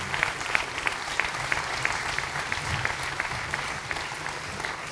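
Audience applauding, with distinct claps close by about three a second over the general clapping, easing slightly near the end.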